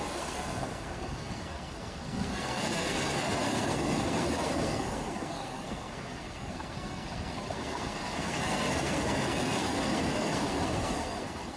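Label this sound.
ocean waves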